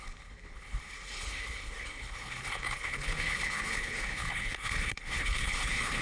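Wind rushing over the microphone of a camera worn by a snowboarder being towed, growing steadily louder as the speed picks up, with the tow snowmobile's engine faintly rising in pitch underneath. Two sharp knocks on the camera come about four and a half seconds in.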